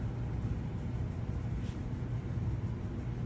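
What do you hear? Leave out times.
Steady low rumble of a freight train's diesel locomotive moving slowly, muffled as if heard through window glass.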